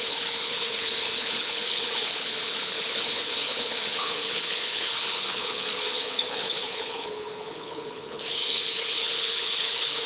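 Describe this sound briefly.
Steady machine hiss with a constant hum from a running shrink-wrapping machine, with a few light clicks and taps.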